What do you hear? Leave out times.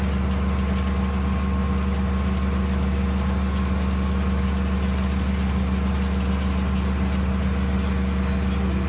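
The engine of a Foley Belsaw M-14 circle sawmill runs steadily without load, keeping the saw turning between cuts, with an even drone.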